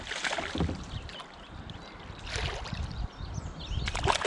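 Water splashing and sloshing as a hooked smallmouth bass thrashes at the surface beside a kayak, with a few sharper splashes near the start and again near the end.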